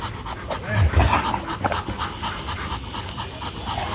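Rottweilers panting in quick, even breaths while mating, with a few dull low thumps about a second in.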